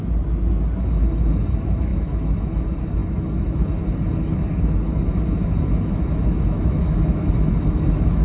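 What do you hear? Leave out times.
Steady low drone of a truck's engine and tyres heard from inside the cab at highway speed.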